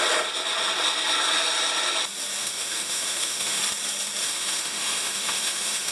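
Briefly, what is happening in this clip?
Bench drill press boring into a steel tube in two runs with a short pause between them.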